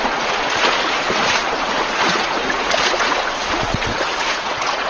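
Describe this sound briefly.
Boots wading through a shallow, rocky creek: water splashing and sloshing with each step over the steady rush of the stream.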